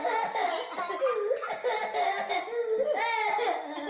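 A young child laughing hard and continuously in high-pitched peals, with a higher rising-and-falling peak about three seconds in.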